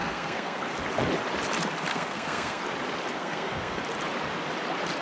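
Rushing whitewater of a river rapid, a steady hiss of churning water with a few small splashes.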